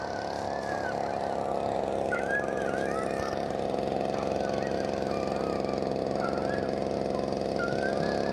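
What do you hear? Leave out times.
Motor of a dog-track lure machine running steadily.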